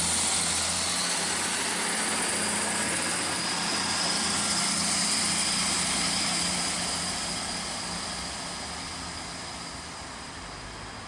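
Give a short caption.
Class 158 diesel multiple unit accelerating away from a station stop, its underfloor diesel engines droning under power.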